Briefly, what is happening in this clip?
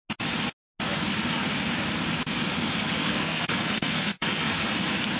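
Steady, loud running of fire apparatus at a working fire.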